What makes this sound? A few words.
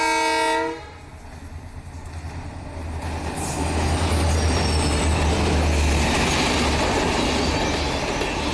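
train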